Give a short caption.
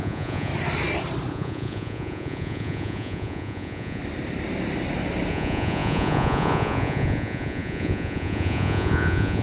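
Road traffic passing close by: several vehicles drive past one after another, each swelling and fading.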